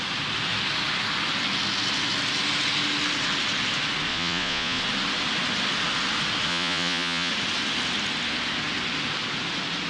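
Model railway freight train running past on the layout track: a steady hiss of small wheels rolling over the rails along with the locomotive's motor, growing a little louder about half a second in as the train comes close.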